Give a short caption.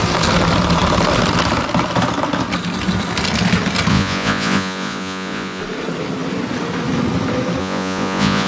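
LEGO Power Functions train motor running, with the plastic wheels rattling and clicking over the track joints. The sound changes abruptly a few times.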